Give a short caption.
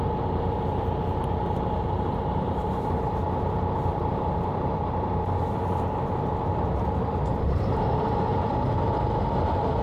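Mercedes-Benz Citaro C2 LE city bus with a ZF EcoLife automatic gearbox, heard from the rear seats while driving.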